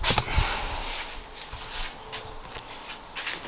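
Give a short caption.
Handling noise from working loose a BMW E34's left taillight and trunk trim.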